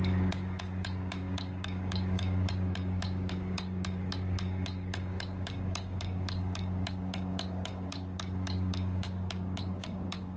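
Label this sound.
practice pad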